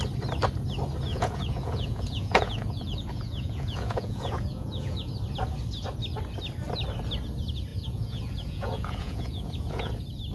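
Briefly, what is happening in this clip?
Birds chirping constantly in short high notes that slide downward, with a few sharp knocks of plastic toy trucks being handled in the dirt, the loudest moments.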